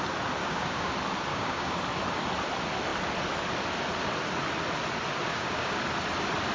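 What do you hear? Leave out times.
Small waterfall on a rocky stream, water rushing steadily over boulders into a pool.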